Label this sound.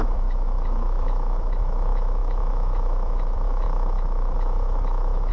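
vehicle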